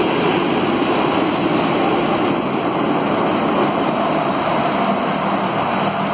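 Electric metro train moving along the platform: a steady rushing noise of the train in motion that eases slightly and then cuts off suddenly at the end.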